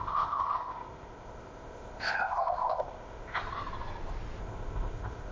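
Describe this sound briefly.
Wild turkey gobblers gobbling, about six rattling gobbles in a row, each dropping in pitch. Wind rumbles on the microphone underneath.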